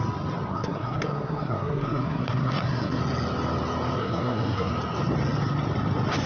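Motorcycle engine running at low speed in slow traffic, getting a little louder about four and a half seconds in. Near the end come brief rushes of wind noise on the microphone.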